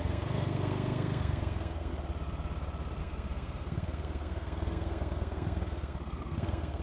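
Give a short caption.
Motorcycle engine heard from the rider's seat while riding.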